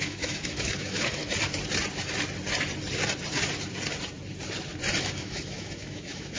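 Raw turmeric root being scraped with a potato-peeling knife: a string of faint, irregular scrapes and clicks as the skin comes off, thinning out toward the end.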